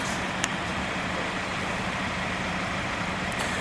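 Steady motor-vehicle noise at an even level, with a low hum running under it and a brief click about half a second in.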